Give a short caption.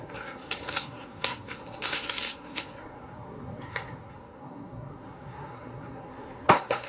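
Cowboy boots stomping on vintage glass radio vacuum tubes on a concrete floor, the glass cracking and crunching underfoot.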